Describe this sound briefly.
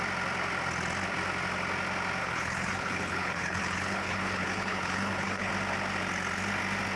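JCB backhoe loader's diesel engine working under throttle while the front bucket digs into rubble.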